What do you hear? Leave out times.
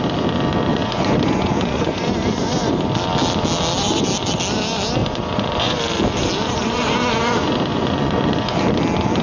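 Small engines buzzing and revving, their pitch rising and falling again and again.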